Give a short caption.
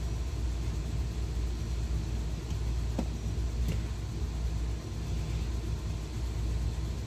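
Steady low mechanical hum of running machinery.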